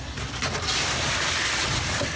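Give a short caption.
Cardboard boxes, plastic bags and foam sheets being rummaged through and shifted inside a metal dumpster.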